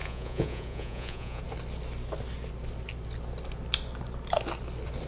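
Close-up eating sounds: a few soft mouth clicks, then a potato chip bitten with a crisp crunch about three and a half seconds in, followed by a quick run of crunches as it is chewed.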